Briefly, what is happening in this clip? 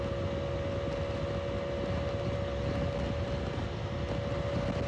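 Bajaj Dominar 400's single-cylinder engine running hard at highway speed, its pitch creeping slowly upward as the bike gathers speed, with heavy wind buffeting the microphone.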